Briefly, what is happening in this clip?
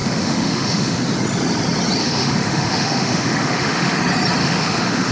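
A steady, low, distant engine drone, with faint high chirps over it.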